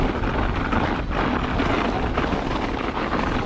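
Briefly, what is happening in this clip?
Steady wind buffeting on a helmet-mounted action camera while a mountain bike is being ridden, a loud, even rumble throughout.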